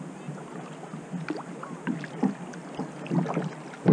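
Kayak paddling on calm water: paddle blades dipping and water dripping and lapping at the hull in scattered splashes. A sharper, louder slap of water comes near the end.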